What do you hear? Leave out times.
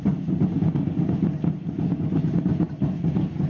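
Aztec ceremonial drumming: large drums beating a rapid, dense rhythm for the dancers.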